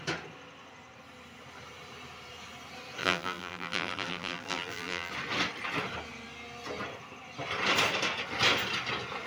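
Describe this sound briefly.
JCB crawler excavator's diesel engine and hydraulics running.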